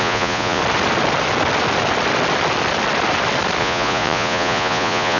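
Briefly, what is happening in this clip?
Steady, loud rush of wind on the microphone of a camera mounted outside a doors-off helicopter in flight, with the helicopter's rotor and engine noise mixed in.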